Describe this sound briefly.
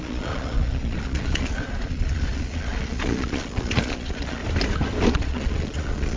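Kona Honzo ST hardtail mountain bike rolling fast down a dirt trail: a steady rumble of tyres and wind on the camera's microphone, with frequent clicks and clatters from the bike over bumps.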